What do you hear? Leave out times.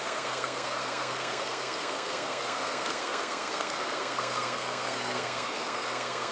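Shallow, rocky river rushing steadily over cobbles and boulders.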